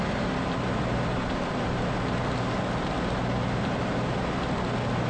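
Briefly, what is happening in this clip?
Steady low electrical hum and hiss, with a few faint light clicks.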